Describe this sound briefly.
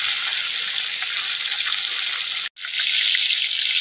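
Fish pieces deep-frying in hot oil in a wok.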